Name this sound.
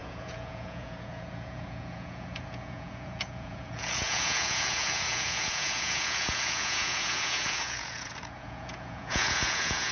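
cordless ratchet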